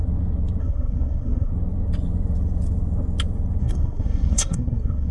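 Car engine idling, heard from inside the cabin as a steady low hum, with a few faint clicks.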